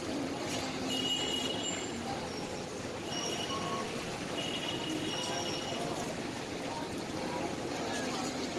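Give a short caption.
Street traffic, mostly motorbikes, running steadily past with a murmur of voices from people nearby.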